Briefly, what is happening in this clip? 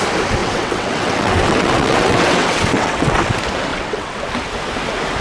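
Small sea waves washing in over flat, layered rock ledges and stones at the water's edge.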